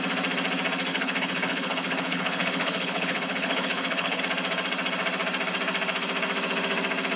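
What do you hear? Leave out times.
Belt-driven milling spindle running with its cutter cutting gear teeth into an aluminium blank: a steady, loud machining whine.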